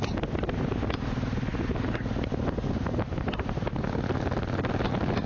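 Motorcycle running at steady cruising speed, its engine drone buried under heavy wind buffeting on the microphone.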